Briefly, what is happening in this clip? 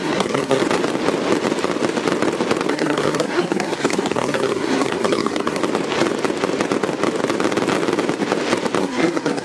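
Aerial fireworks display in a dense, continuous barrage: shell bursts and reports follow one another so fast that they merge into one unbroken rattle, with no pauses.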